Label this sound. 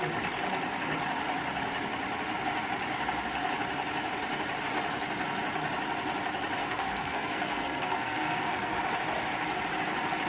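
sewing machine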